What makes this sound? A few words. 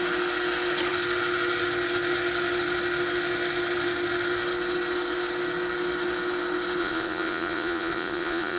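drill press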